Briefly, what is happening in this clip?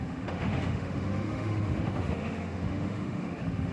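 Truck diesel engines revving hard under load as one dump truck tries to tow another out of deep mud, the engine note wavering as the driver works the throttle.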